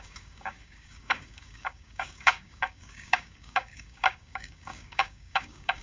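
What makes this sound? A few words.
grazing buffalo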